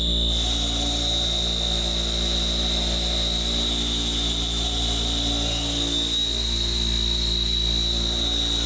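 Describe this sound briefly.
CNC milling machine's cutter cutting hard metal: a steady, high-pitched whine over a hiss, with a low hum beneath.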